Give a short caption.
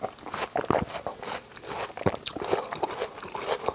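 Close-miked wet, crunching bites into the juicy red flesh of a yellow-rinded watermelon, with chewing clicks in between. Four longer, louder bites stand out, spread through the stretch.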